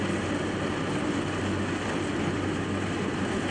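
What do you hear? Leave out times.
Kubota combine harvester running steadily, its diesel engine droning with a low, regular pulsing under a wide mechanical noise.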